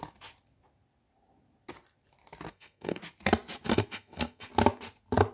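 Hand scissors cutting through cardboard: a few short snips, a pause of about a second and a half, then a quick run of louder snips through the second half.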